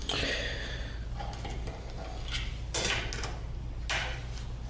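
Short metallic clinks and rattles of a hex key working the steel socket head screws on a milling machine's leadscrew mount. There are four sharp clinks, the loudest about three seconds in.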